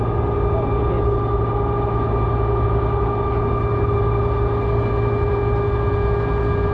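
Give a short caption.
Electric davit winch motor starting up.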